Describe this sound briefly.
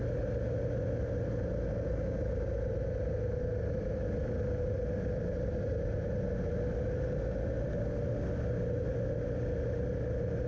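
A motor vehicle running at a steady speed: a constant engine hum that holds one pitch.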